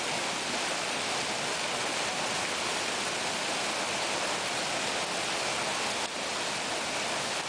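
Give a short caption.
Heavy hailstorm: hail falling on rooftops and the street, a steady, even wash of noise that holds level throughout.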